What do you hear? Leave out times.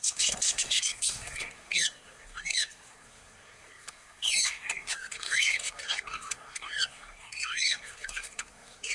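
A mixed flock of cockatiels and budgerigars calling: bursts of quick chirps and harsh squawks, with quieter pauses in between.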